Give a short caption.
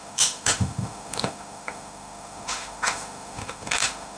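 Small white plastic Lego bricks clicking as they are handled and pressed together on a wooden table.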